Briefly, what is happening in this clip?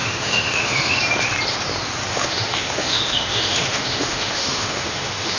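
Forest birds calling in short runs of falling chirps, repeated throughout, over footsteps crunching and rustling in dry leaf litter.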